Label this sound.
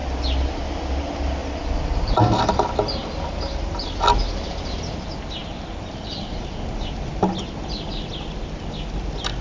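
sparrow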